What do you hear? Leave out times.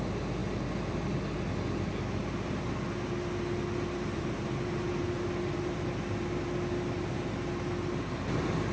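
Fire truck engine running at raised RPM in pump mode, driving its Waters midship fire pump as pump pressure builds: a loud steady drone with a steady hum and a high whine.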